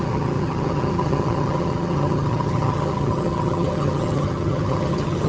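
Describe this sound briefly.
JCB backhoe loader's diesel engine running steadily under load while the backhoe arm works.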